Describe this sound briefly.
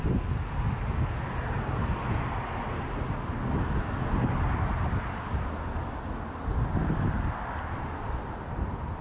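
Busy city road traffic, cars and buses passing close by.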